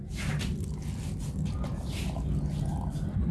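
Coconut water poured from a drinking glass into a glass blender jar of chopped bitter gourd and papaya, a steady pour that starts about half a second in.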